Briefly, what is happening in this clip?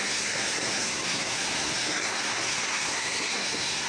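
Ocean surf breaking and washing in, a steady rush of waves.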